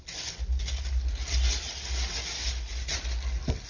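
Rustling and handling of cardboard and paper packaging, with a sharp click near the end over a steady low rumble.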